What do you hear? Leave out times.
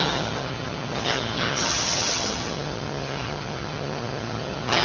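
An automatic rockwool sandwich panel production line runs around its suction-cup panel stacker with a steady machine hum.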